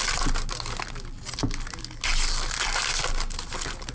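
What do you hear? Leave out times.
Foil wrappers of Upper Deck SP Authentic hockey card packs being torn open and crinkled by hand, in repeated bursts.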